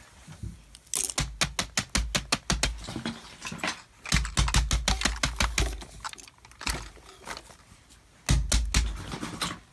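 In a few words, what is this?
pop-it toy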